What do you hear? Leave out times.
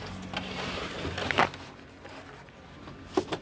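Handling noise as a CRT television set is moved and turned by hand: a few knocks and clatters.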